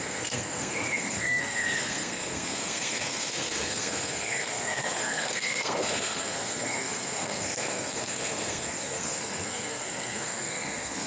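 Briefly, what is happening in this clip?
Rainforest insects making a steady high-pitched drone.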